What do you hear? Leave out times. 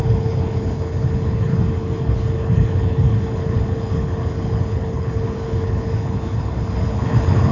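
Cabin noise of an Airbus A220 rolling along the runway after touchdown.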